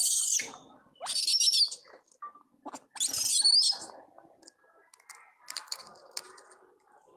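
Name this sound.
animal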